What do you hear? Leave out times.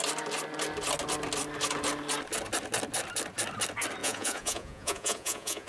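Hand screwdriver turning screws into a metal engine-bay cover panel.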